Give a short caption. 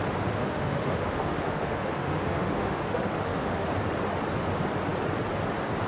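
Waterfall pouring steadily into a pool.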